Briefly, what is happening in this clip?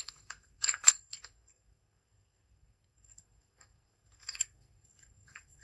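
Scattered light metallic clicks and taps as brake pads and a pad pin are fitted into a Honda VFR400 NC30 brake caliper.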